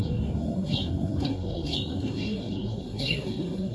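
A few short bird chirps, about four in all and spaced irregularly, over a steady low rumble.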